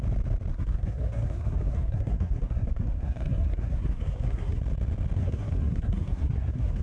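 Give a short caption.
BMW F 650 GS Dakar's single-cylinder engine running at a steady cruise, mixed with heavy wind rush over the helmet-mounted microphone.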